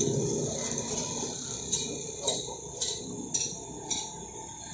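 Plastic takeaway bag being handled and twisted shut, with a knock at the very start and then a run of light, sharp ticks about twice a second from about two seconds in.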